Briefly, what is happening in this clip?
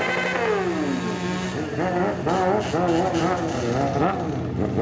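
Motorcycle engines revving at a drag-strip start line: the homemade two-stroke drag minibike with its big-bore Yamaha Blaster engine and a Suzuki GSX-R sportbike.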